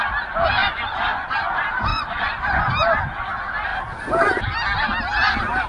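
A huge flock of snow geese calling overhead: a continuous din of many overlapping short, high yelping honks.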